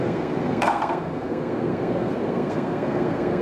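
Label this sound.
welding arc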